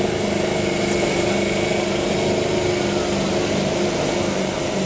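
Ford Super Duty pickup's diesel engine held at high revs under full load while dragging a pulling sled, its pitch steady with slight wavering.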